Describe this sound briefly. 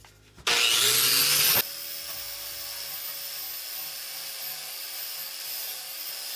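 A few small handling knocks.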